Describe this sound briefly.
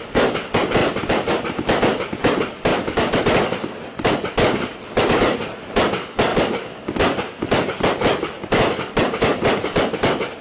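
Happy Family 'Double Trouble' 120-shot, 1000-gram firework cake firing.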